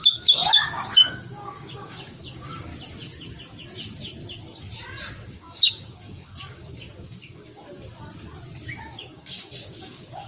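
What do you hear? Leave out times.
Black-headed bulbul (kutilang sutra) singing.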